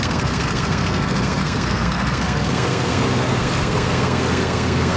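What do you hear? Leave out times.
International 686 tractor engine running with a New Idea corn picker mounted.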